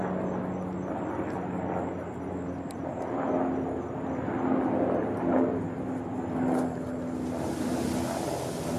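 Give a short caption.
Steady engine drone with several held tones that shift in pitch now and then.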